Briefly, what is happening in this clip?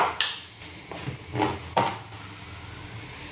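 Flat mop being pushed and swept back and forth across a hard floor.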